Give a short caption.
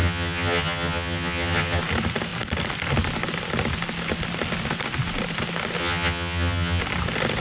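Steady rain, with many sharp ticks of drops striking the camera and a few low thumps.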